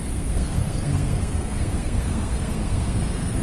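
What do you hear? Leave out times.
Outdoor ambience.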